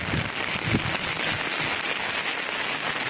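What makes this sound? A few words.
rain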